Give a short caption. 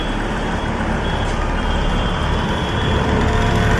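Low rumbling drone that grows gradually louder, with a few faint steady high tones above it.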